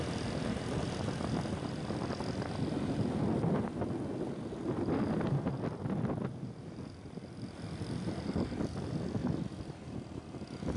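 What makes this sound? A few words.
motorbike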